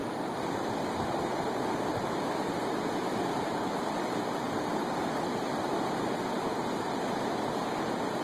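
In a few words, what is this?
river rapids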